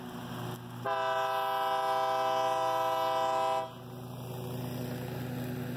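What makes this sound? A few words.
train horn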